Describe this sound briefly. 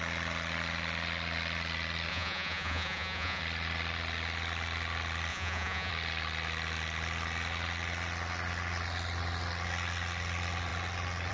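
Fiat 640 tractor's diesel engine running steadily under heavy load as it drags a disc harrow through the soil, a constant low drone.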